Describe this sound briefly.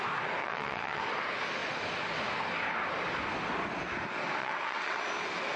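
Boeing 737 MAX's CFM LEAP-1B jet engines.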